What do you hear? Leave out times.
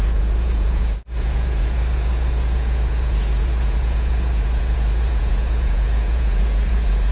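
Forklift engine running under load as it lifts and carries a truck cab, a steady low drone whose level steps down and back up a few times.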